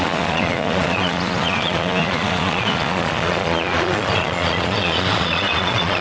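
Outdoor ambience: small birds chirping now and then over a steady low hum.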